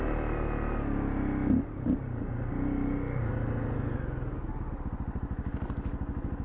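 Dirt bike engine running as the bike rides a dirt trail, with two sharp thumps about two seconds in. From about halfway it drops to a low, evenly pulsing run at slow speed.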